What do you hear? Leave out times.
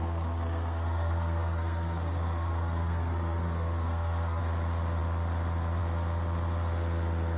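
Small aircraft engine running loud and steady in flight.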